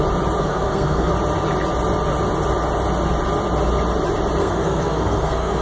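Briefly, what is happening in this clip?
Steady hum and hiss of background noise, with no clicks or other distinct events.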